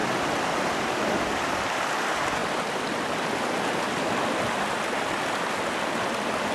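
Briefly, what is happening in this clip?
Shallow stream water rushing and splashing over rocks: a steady noise of running water.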